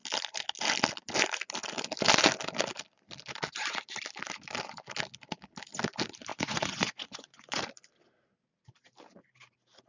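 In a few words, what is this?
card pack wrapper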